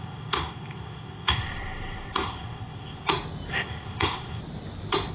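Sharp, evenly spaced ticks, a little under one a second, like a clock. A single bell-like ding rings out about one and a half seconds in.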